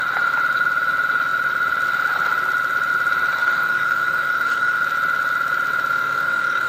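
A steady high-pitched whistling tone held at one pitch throughout, over a faint hiss.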